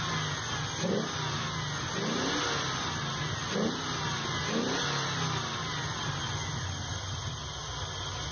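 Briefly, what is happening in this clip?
GM 5.3 L LM7 Vortec V8 idling and being revved in the engine bay.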